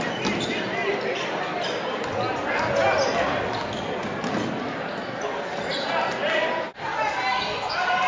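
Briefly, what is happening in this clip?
Basketball being dribbled and bounced on a gym floor amid a crowd's voices and shouting in a large, echoing hall.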